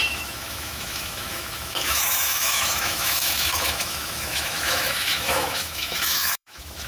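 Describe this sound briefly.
Spiced sangri and ker sizzling in a hot stainless steel pot while a wooden spoon stirs them.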